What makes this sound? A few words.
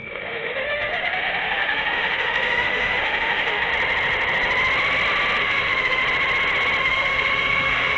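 electric motor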